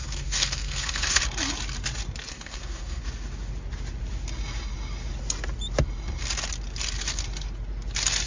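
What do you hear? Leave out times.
A paper food wrapper crinkling and rustling in several bursts over the steady low hum of a car cabin.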